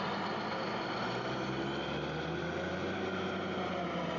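Diesel engine of a truck-mounted borewell drilling rig running loud and steady under heavy load, its pitch climbing a little in the second half.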